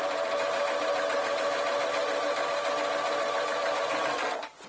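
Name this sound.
sewing machine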